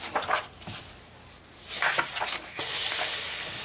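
Paper pages of a colouring book being turned by hand: a few light paper crackles, a sharper snap about two seconds in, then a brief soft swish of the page sliding over.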